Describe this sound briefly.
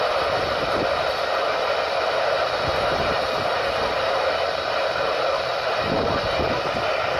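Midland handheld weather radio's speaker giving out steady FM static hiss, an open receiver channel with little or no signal.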